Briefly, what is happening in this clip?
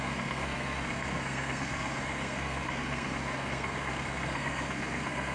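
Heavy vehicle engine idling steadily, with an even low throb.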